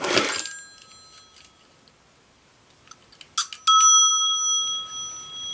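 Twin brass gongs of an old telephone bell ringer. A handling clatter with a faint ring comes near the start. A little before three and a half seconds in there are a few quick strikes, then a clear bell tone that lingers and slowly fades.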